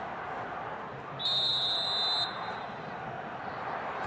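Referee's whistle: one steady high blast about a second long, starting about one and a half seconds in, signalling the penalty kick to be taken. Spectators chatter throughout.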